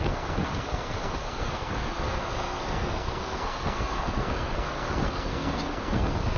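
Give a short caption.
Wind buffeting a motorcycle-mounted camcorder's microphone at road speed, with the motorcycle's engine running underneath and its note rising a few times as it accelerates.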